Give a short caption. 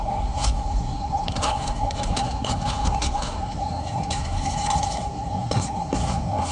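Gold metal detector's steady threshold hum, one held tone with small wobbles. Over it come sharp knocks and scrapes of a pick and hand digging in gravelly ground.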